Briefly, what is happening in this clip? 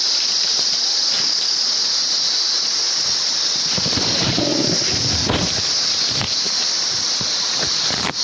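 A dense chorus of insects drones without a break in one steady high-pitched band.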